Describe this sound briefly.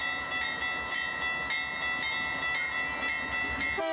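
Canadian Pacific freight train's lead GE ES44AC diesel locomotive and trailing units passing at low speed, engines rumbling louder as they draw near.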